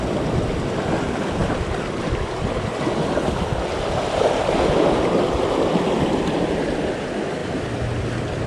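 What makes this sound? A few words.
ocean waves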